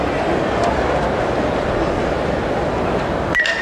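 Steady ballpark crowd noise, then about three and a half seconds in an aluminum bat meets the ball with a sharp ping that rings briefly: a hard-hit ground ball.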